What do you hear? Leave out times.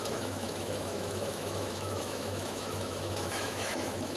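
Chilli sauce simmering in a kadai with a steady bubbling hiss, while fried cauliflower florets are dropped in by hand, giving a few brief soft knocks.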